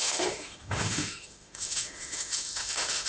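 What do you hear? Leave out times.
Large sheets of decorative paper rustling and sliding on a tabletop as they are handled, in two spells with a few light taps.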